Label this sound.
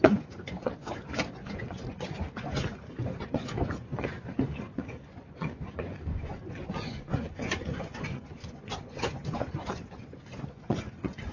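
clicking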